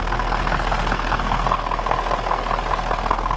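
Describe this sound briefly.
Diesel engine of a Niigata rotary snowplow running steadily.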